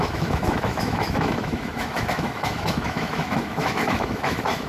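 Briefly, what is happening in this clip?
Wheels of an ICF passenger coach running over rail joints from on board a train gathering speed slowly and steadily.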